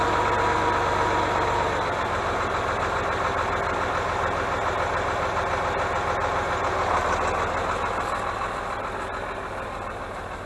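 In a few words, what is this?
excavator engine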